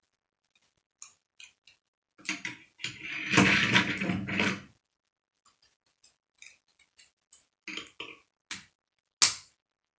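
K'nex plastic rods and connectors being handled and snapped together: scattered small clicks, a louder stretch of rattling from about two and a half to four and a half seconds in, and one sharp snap near the end.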